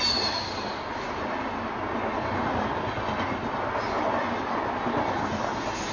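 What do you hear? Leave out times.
Passenger coaches of an express train rolling past at speed.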